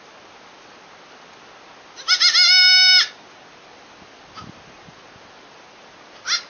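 Baby goats bleating: one loud, high-pitched bleat lasting about a second, then a brief, fainter bleat near the end.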